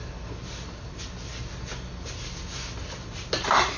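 Feet shuffling faintly on a hard floor during a one-on-one basketball game, with a few soft taps, then a sharp loud knock about three and a half seconds in and a smaller one just after it.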